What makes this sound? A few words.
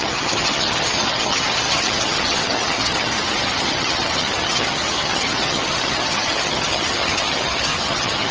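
rain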